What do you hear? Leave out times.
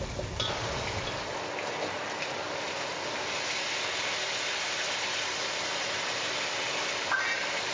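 Pork belly cubes sizzling in oil in a hot wok while a metal spatula stirs them.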